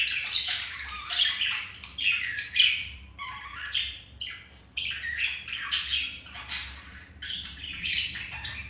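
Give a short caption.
Budgerigars chattering: a near-continuous stream of short chirps and squawks.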